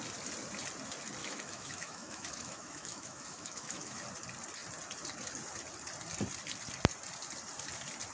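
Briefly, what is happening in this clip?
Strong wind rushing through leafy trees in a steady hiss.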